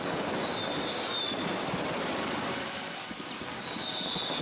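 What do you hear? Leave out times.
Aerial fireworks going off in a dense, continuous crackle.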